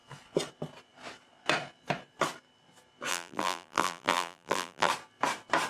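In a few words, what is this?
dough kneading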